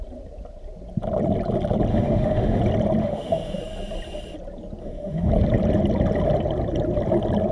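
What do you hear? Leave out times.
Scuba diver breathing through a regulator underwater.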